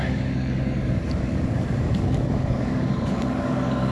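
Heavy work-equipment engine idling steadily with a low, even hum.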